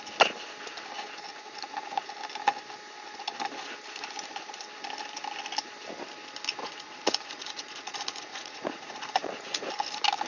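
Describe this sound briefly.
Irregular metallic clinks, taps and rattles of hand-handled parts as a 3018 CNC's Y axis is taken apart: steel guide rods, the threaded lead screw, screws and hex keys knocking together and against the aluminium frame. A faint steady tone runs underneath.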